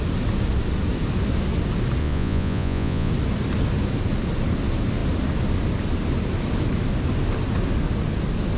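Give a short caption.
Steady rush of a waterfall and the whitewater churning below it, an even, unbroken noise heaviest in the low end.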